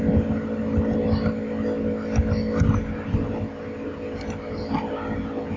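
Computer keyboard keys clicking irregularly as an email address and password are typed, over a steady low electrical hum.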